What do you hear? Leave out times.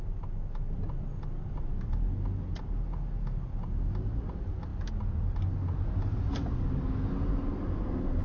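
Car cabin noise while driving: steady engine and tyre rumble, with faint regular ticking through much of it.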